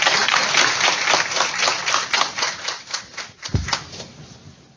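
Audience applause, many quick claps that thin out and fade away, with a single low thud near the end.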